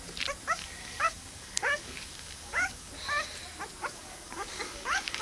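Short, high-pitched animal calls, one every second or so, coming faster and closer together in the last couple of seconds.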